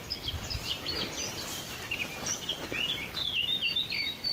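Small birds chirping faintly. From about three seconds in, one bird repeats a quick, even series of short high notes.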